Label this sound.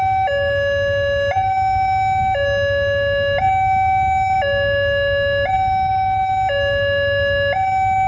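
level crossing siren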